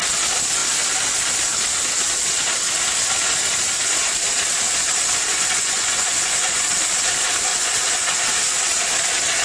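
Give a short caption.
Electric mixer grinder motor running steadily at full speed, its blades grinding dried turmeric to powder in a small stainless-steel jar: a continuous high whirring hiss.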